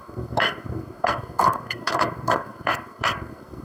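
A spoon knocking and clinking against an aluminium pan as diced onion is added and stirred: about eight sharp, irregularly spaced knocks.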